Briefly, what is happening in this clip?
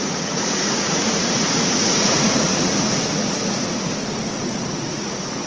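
Sea surf washing onto the shore, a steady rush that swells and eases in a few slow surges.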